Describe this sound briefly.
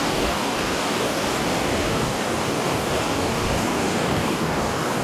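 Ocean surf breaking along the shore, heard as a steady, even rushing noise.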